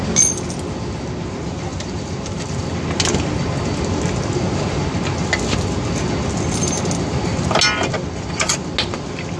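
Metal drum-brake hardware (shoe hold-down clips, springs and shoes) being unhooked and handled, giving scattered sharp metallic clinks and clatter. The loudest clink comes near the end and rings briefly.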